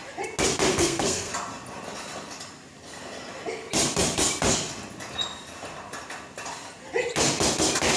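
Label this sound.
punching bag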